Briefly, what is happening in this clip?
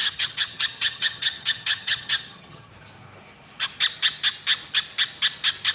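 Caged little spiderhunter (pijantung pisang) calling in its rapid chattering 'nyerecet' style.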